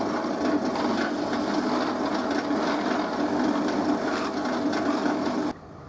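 Drill press boring a hole into a PVC pipe fitting: the steady motor hum under the rough noise of the bit cutting the plastic, stopping abruptly near the end.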